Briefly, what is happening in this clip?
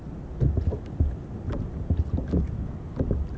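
Wind buffeting the microphone with a low rumble, while small waves slap and knock irregularly against the plastic hull of a sit-on-top kayak, a few of the slaps sharper and louder.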